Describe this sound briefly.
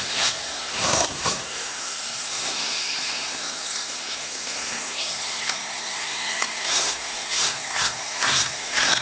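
Cordless drill with a Forstner bit boring holes through a plywood shelf.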